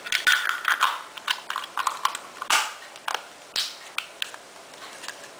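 Irregular sharp plastic clicks and taps from handling a small clear plastic container with a clip-tab lid. The clicks come thickly in the first three seconds, a few of them louder, and grow sparser toward the end.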